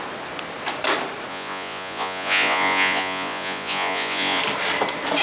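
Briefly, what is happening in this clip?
A pet black squirrel scurrying and foraging on a hard wooden floor: scattered ticks and scrapes.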